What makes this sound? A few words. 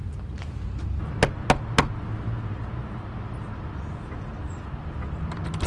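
door knock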